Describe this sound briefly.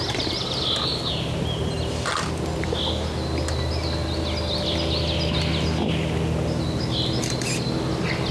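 Woodland songbirds chirping and singing over a steady low hum.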